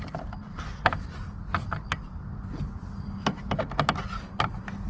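Hex key turning and snugging down screws on a metal motor-mount plate: small, irregular metal clicks and ticks as the key is turned and re-seated in the screw heads.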